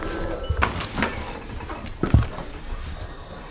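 A house door being opened, with a few scattered knocks and thumps.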